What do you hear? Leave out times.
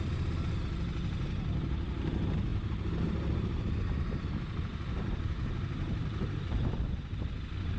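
Motorcycle engine running at a steady pitch under way, with wind and road noise throughout.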